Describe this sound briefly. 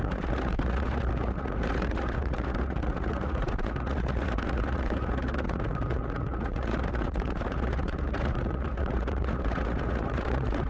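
Tractor engine running steadily under a loud rushing of snow pushed along by the side-wing plow.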